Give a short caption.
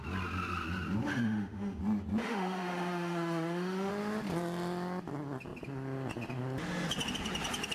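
Rally car engines revving hard.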